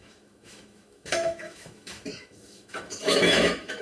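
A utensil stirring and scraping in a skillet of baked beans and ground beef, with a clink of cookware about a second in and a louder scraping clatter of pan and lid near the end.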